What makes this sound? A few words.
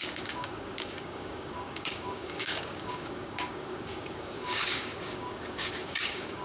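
parchment paper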